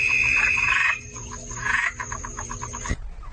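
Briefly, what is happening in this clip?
A frog calls in a series of loud pulsed trills.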